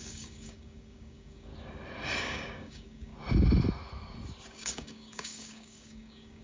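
A person breathing: a soft drawn breath, then a short, loud puff of breath out through the nose about three and a half seconds in. A couple of faint clicks from tarot cards being shifted in the hands follow about five seconds in.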